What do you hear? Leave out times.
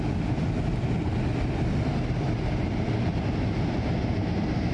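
Power-plant steam blow: high-velocity steam venting through two silencers, a loud, steady, deep rush of steam with a hiss above it. This is the blowing of the boiler's steam lines to clear them of debris before the turbines go into service.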